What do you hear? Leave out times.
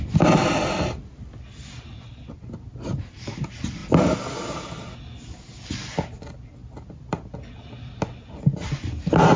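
Needle and embroidery thread being pulled through fabric stretched in a hoop: a sharp pop as the needle pierces.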